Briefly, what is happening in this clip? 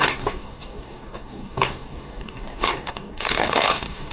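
A tarot deck shuffled by hand over a wooden table: a continuous run of soft card flicks and slides.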